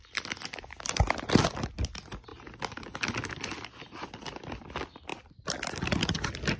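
Plastic packaging around microfiber detailing towels crinkling and rustling as it is handled and torn open, a dense run of crackles with a short pause a little before five and a half seconds in.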